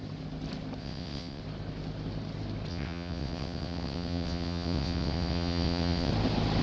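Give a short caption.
Steady low hum of a motor vehicle engine running, growing gradually louder.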